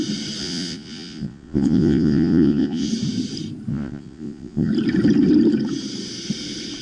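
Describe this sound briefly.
Scuba diver breathing through a regulator underwater: a short hiss on each inhale.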